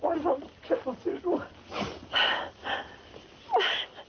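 A person's voice, breathy and uneven, giving no clear words, with several loud gasping breaths.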